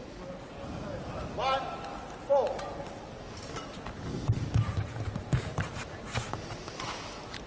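Badminton rally: a racket strikes a shuttlecock several times, with players' feet thudding on the court, loudest about halfway through.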